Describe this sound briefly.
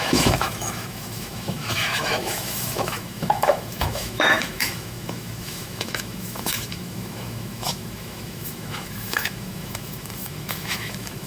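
Close-up handling of an iPad box and tablet: scattered light taps, clicks and rustles of cardboard as the box lid is worked off and the iPad is lifted out.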